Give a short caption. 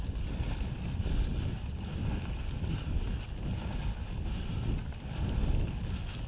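Wind noise rushing over the microphone of a camera mounted on a moving mountain bike, with a steady low rumble from the ride.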